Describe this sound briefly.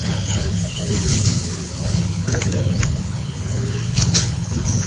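Outdoor ambience.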